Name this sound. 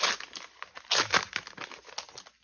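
foil wrapper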